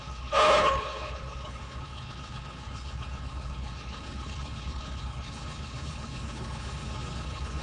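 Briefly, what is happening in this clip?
Victorian Railways T-class diesel locomotive T411 pulling away with a train of vintage coaches. Its diesel engine throbs steadily and grows gradually louder as it approaches and passes.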